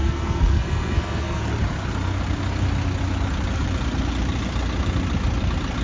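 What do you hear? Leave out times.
Backhoe loader's diesel engine running steadily while its bale grab handles wrapped silage bales, with the tractor's engine running alongside.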